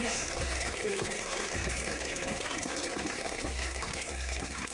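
Water running from a tap into a plastic bucket, a steady splashing fill, with soft low steady tones underneath.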